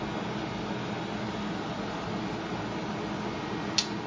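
Steady low hum and hiss throughout, with one sharp click about four seconds in as copper wire links are pressed into place on an 18650 cell pack.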